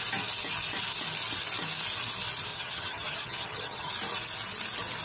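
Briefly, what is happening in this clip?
Appam batter deep-frying in hot oil: a steady high sizzle with scattered small crackles.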